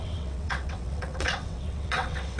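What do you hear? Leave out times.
Irregular clicks, knocks and light clinks as a cordless cut-off saw is handled and worked with a small tool, over a steady low hum.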